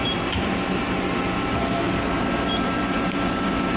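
Steady hum of a CNC lathe, with a few short high beeps and a couple of light clicks as keys on its control panel are pressed.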